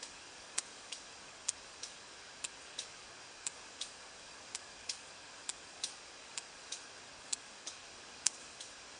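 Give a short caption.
Sperm whale echolocation clicks on a deep-water hydrophone.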